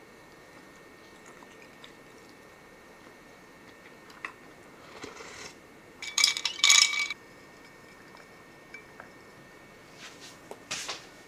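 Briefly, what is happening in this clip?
Ceramic plates and bowls clinking and knocking as they are picked up and stacked off a table.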